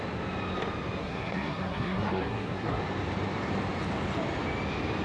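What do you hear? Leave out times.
Steady rush of surf breaking along a rocky shore.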